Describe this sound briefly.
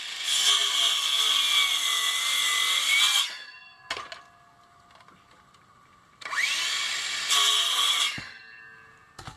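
Cordless circular saw spinning up with a rising whine and cutting into a log of very hard wood.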